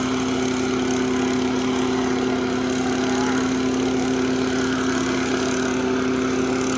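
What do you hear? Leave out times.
Small portable engine-driven machine running at a constant speed, a steady drone that holds one pitch throughout.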